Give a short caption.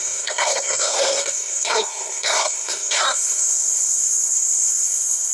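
A steady, high-pitched chorus of insects runs throughout.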